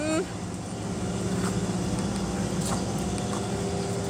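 Steady low drone of a running vehicle engine, even in pitch and level, with a woman's voice briefly at the very start.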